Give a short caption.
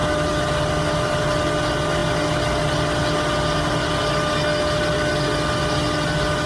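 CNC router spindle whining steadily as its bit cuts into PVC sheet.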